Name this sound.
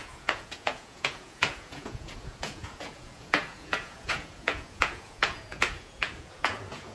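footsteps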